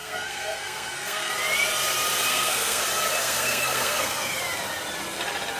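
LG robot vacuum's suction fan running, with a whine that rises about a second in, holds, then falls away, before the noise drops off near the end.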